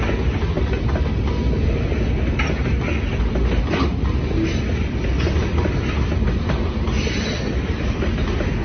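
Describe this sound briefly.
Freight train's covered hopper cars rolling past, a steady rumble of wheels on rail with clickety-clack over the rail joints. Brief high-pitched wheel squeals come a few times.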